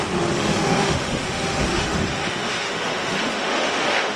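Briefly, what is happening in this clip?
Airbus A380's four Rolls-Royce Trent 900 engines at climb power just after takeoff: a loud, steady jet rumble with a whining tone that slowly falls in pitch.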